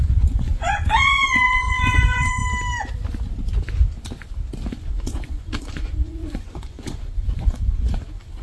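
A rooster crowing once, about half a second in: one call of about two seconds that rises at the start and then holds level before breaking off. Low thumps and rumble sit underneath throughout.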